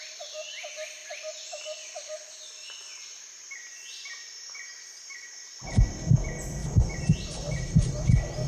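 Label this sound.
jungle ambience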